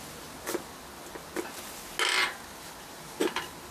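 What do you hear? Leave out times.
Steel engine parts of a Daewoo Lanos bottom end clinking and clanking as they are handled during teardown.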